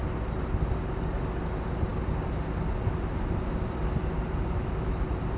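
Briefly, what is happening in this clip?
Hino coach's diesel engine running as the bus pulls slowly away: a steady low rumble with a steady hum over it.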